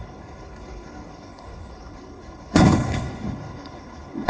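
Aerial firework shells bursting: two booms about a second and a half apart, the first, near the middle, the louder, with a long rolling echo.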